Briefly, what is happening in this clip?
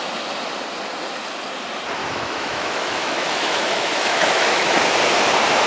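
Ocean surf breaking on a beach.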